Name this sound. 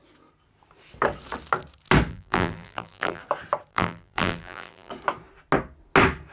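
wood knocking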